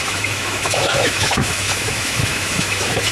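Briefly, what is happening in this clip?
Swiss chard leaves cooking down in a little hot oil in a frying pan, giving scattered pops and crackles over a steady low hum.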